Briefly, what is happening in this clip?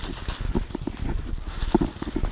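Mountain bike descending a leaf-covered dirt trail: steady wind rumble on the microphone with tyre noise over dirt and leaves, and frequent sharp knocks and rattles from the bike over bumps.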